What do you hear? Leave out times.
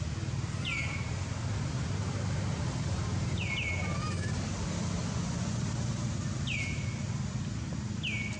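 A steady low rumble of distant motor traffic.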